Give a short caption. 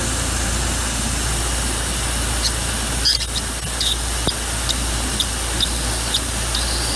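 Tormach PCNC 770 CNC mill peck-drilling a deep hole in aluminium with a long drill bit.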